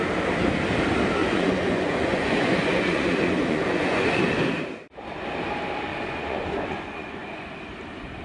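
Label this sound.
train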